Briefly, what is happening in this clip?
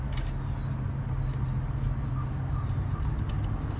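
Light metallic clicks and clinks of hand tools and fittings being worked at a carburetor's fuel inlet, over a steady low rumble.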